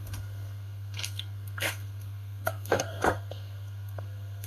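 A few light clicks and rustles from craft supplies in plastic packets being handled, the sharpest a little after three seconds in, over a faint steady low hum.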